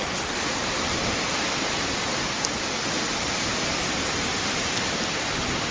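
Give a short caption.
Steady rushing noise of ocean surf and wind, with wind buffeting the microphone.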